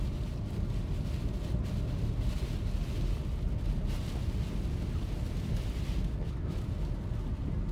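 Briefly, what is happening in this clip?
Rain on a car's windscreen and the hiss of tyres on the wet road, over a steady low rumble, heard inside the moving car's cabin.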